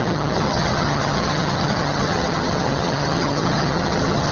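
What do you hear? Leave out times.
Steady rushing wind on the microphone over the wash of seawater, with no distinct engine sound standing out.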